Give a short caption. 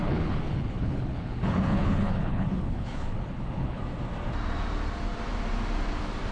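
Scania V8 lorry engine running steadily, heard from inside the cab as the truck drives down a ferry's loading ramp onto the vehicle deck, with tyre and road rumble beneath it.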